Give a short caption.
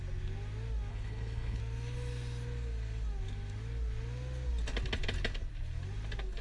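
Compact wheel loader's engine and hydraulics running under load while it pushes and lifts a bucket of grass silage.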